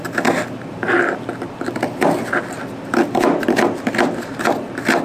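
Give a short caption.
Chef's knife chopping frozen strawberries on a plastic cutting board.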